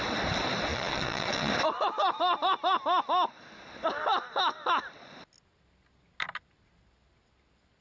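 Rushing river water for about two seconds, then a person laughing in two quick runs of repeated "ha" calls that stop abruptly about five seconds in. A single sharp click follows.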